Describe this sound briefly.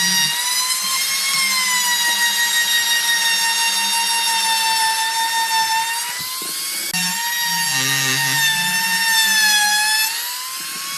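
A few sharp knocks and clicks.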